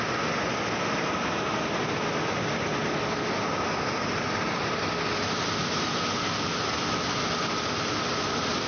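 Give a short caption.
Loud, steady din of continuous casting plant machinery in a steel mill: an even rushing noise with a steady whine riding on it, unbroken throughout.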